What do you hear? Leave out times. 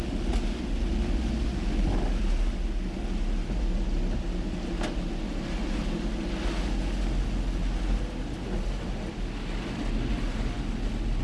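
Car driving on wet roads: a steady engine and road rumble, with the hiss of water under the tyres.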